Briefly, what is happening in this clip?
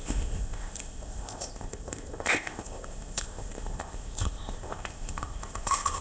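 Close-miked chewing with wet mouth and lip-smacking sounds and some crunchy bites, as a person eats rice, curry and fried food by hand. Between mouthfuls come the soft squelch and clicks of fingers mixing rice and curry on a steel plate.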